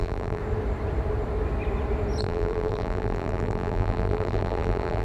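QR National LDP class diesel-electric locomotives approaching a few hundred metres off under dynamic braking: a steady low rumble with a constant hum, slowly growing louder.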